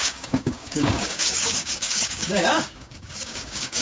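Polystyrene foam packing insert scraping against the sides of a cardboard box as it is pressed down over a plastic-wrapped part, with plastic bag rustling. It starts with a sharp click, and the scraping runs for about two seconds before dying away.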